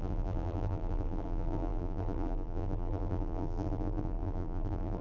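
Steady drone inside the cab of a VW T3 camper van driving at speed, its swapped-in AHU 1.9 TDI four-cylinder turbodiesel running with a constant low hum under the road and wind noise.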